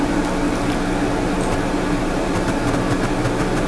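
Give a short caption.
Steady low hum of a Drake L4B linear amplifier running while keyed and being tuned.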